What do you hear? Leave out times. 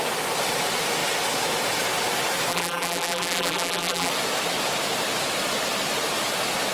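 Small waterfall cascading over rocks into a pool: a steady, even rush of falling and splashing water.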